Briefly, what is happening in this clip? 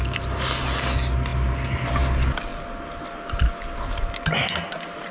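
Metal spoon clinking and scraping in a stainless steel bowl as a person eats fried rice, with short eating noises.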